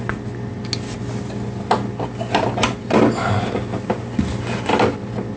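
Scattered light clicks and knocks from a radio-controlled monster truck being handled and moved, about six in all, the loudest a little past halfway, over a low steady hum.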